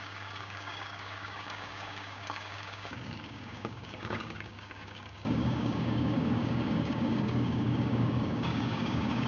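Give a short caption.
Hot oil sizzling steadily as square pieces of pho rice-noodle sheet deep-fry in a pan.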